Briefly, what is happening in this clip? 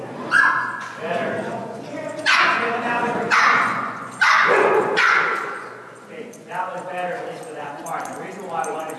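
A dog barking in sharp single barks, about seven in all.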